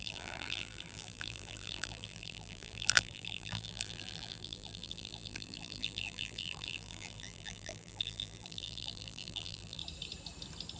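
High-pitched animal chirping: a call repeated in quick even pulses, several a second, growing stronger in the second half. A sharp click sounds about three seconds in.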